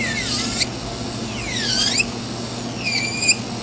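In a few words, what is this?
nail drill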